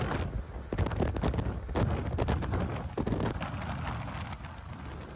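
Strong wind buffeting the microphone, with gusty bursts throughout, mixed with rain and the road noise of a moving vehicle.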